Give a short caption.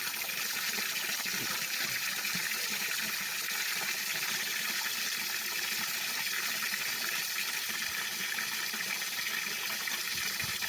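A steady, even high hiss runs through the outdoor scene.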